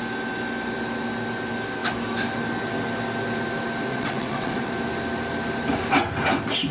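Okuma CNC lathe running with a steady machine hum and a few held whining tones, light clicks now and then, and a brief cluster of clicks and hiss about five and a half seconds in.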